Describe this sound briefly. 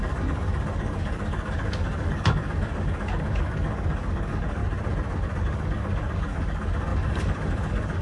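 A fishing boat's engine running steadily.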